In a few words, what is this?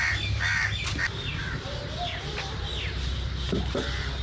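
crow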